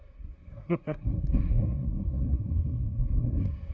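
A short laugh, then wind buffeting the microphone with a loud low rumble for about two and a half seconds.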